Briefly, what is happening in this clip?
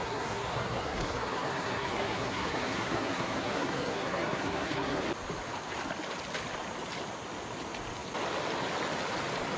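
Rushing water of a small rocky stream pouring through shallow rapids and little cascades between boulders.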